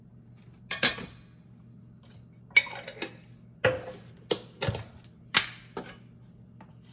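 Kitchen clatter of a table knife and a glass jam jar being handled and set down on a plate and a granite countertop: a string of about eight sharp knocks and clinks, each short, over a faint steady low hum.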